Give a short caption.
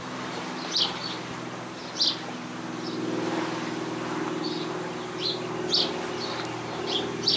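Small birds chirping, with many short, high chirps scattered irregularly throughout, over a faint steady low hum.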